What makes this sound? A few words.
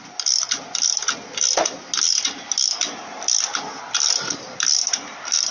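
ratchet wrench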